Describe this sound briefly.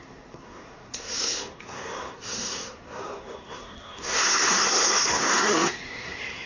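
Jjamppong noodles being slurped: a few short airy sucks.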